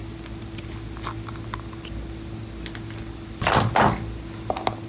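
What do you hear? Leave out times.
Small plastic novelty containers being handled and opened, with a lid peeled off a plastic tub: irregular sharp clicks, crackles and crinkles, a few louder snaps among them, over a faint steady hum.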